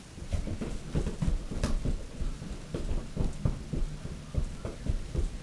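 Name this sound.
footsteps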